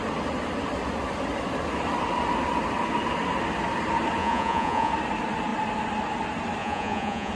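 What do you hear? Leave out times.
Sapporo Municipal Subway 8000 series rubber-tyred train heard from inside the car.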